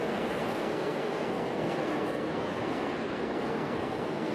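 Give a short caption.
New York City Subway R160B train departing the station and passing close by: the steady, loud noise of steel wheels running on the rails.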